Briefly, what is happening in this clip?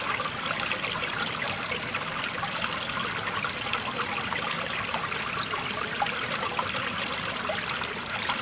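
Steady trickling, babbling water, like a small stream, with a constant splashing patter.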